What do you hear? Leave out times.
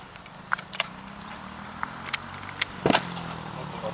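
Sharp knocks and clacks of sparring.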